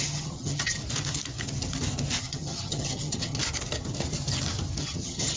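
Fingers rubbing and crumbling a dry, gritty lump by hand. There is a steady grainy crunching, with many small crackles and ticks as bits of grit break off and pour down.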